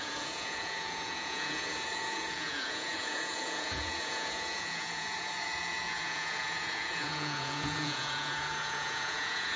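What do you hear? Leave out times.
RAYCOP cordless stick vacuum running steadily on its low setting with a constant motor whine, its floor head being pushed over carpeted stairs.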